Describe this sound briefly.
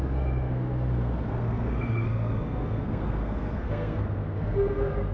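A vehicle engine running steadily, a low hum with an even rushing noise over it.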